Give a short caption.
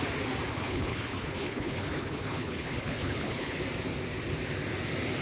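Steady wash of small waves on a sandy seashore, mixed with wind rumbling on the phone's microphone.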